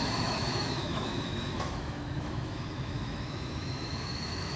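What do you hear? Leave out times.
Heavy truck and car traffic passing close, with a long, high-pitched squeal that wavers, dips and rises again, typical of truck brakes.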